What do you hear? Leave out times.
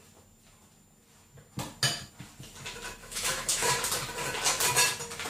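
A metal spoon clinking against a glass bowl while scooping buttercream into a plastic piping bag. A few light clicks come first.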